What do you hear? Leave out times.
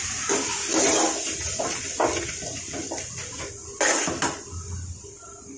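A steel spoon scraping and tapping against a metal kadai as thick, cooked semolina halwa is stirred.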